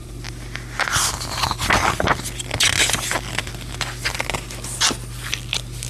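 Paper rustling and crinkling as a hand turns the pages of a paperback graphic novel, loudest between about one and three and a half seconds in, followed by scattered sharp clicks and taps from handling the book.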